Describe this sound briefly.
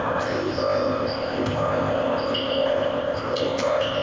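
Basketball game in a gym: the ball bouncing on the court amid players and coaches calling out, echoing in the hall.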